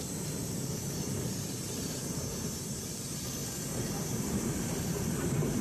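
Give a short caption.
Freight wagons of a long mixed freight train rolling past close by.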